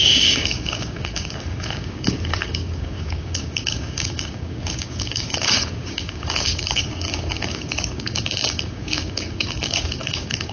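Crinkling and crackling of a Pokémon booster pack's foil wrapper as it is worked and torn open by hand, many small sharp crackles with one louder crack about five and a half seconds in.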